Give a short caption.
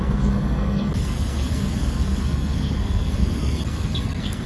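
Outdoor ambience.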